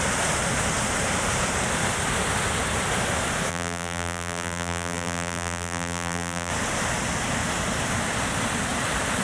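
Small stepped waterfall on a stream, white water pouring over a low ledge in a steady, even rush.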